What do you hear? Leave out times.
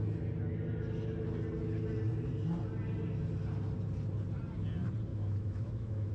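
Coyote Stock Fox-body Mustang's 5.0-litre Coyote V8 idling at the drag-strip starting line.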